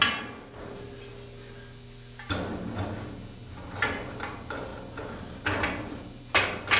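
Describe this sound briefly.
Metal axle rod being pushed through the holes of a metal garden cart's undercarriage and its spacers: irregular metallic knocks and scrapes, about a dozen.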